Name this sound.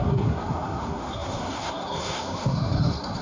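shovel blade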